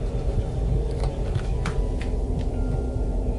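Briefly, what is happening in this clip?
Scattered light clicks and taps from a plastic milk bottle, its cap and a drinking glass being handled on a kitchen counter, over a steady low hum.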